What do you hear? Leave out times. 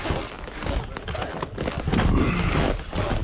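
Hiking boots stepping over burnt forest floor.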